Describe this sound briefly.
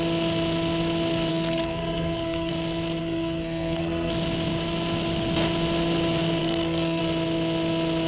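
Electric motor and propeller of a Versa RC flying wing, heard from a camera on the plane, running at a steady pitch with air rushing past.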